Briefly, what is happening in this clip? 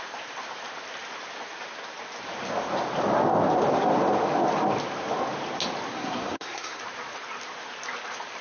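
Thunderstorm: steady rain falling.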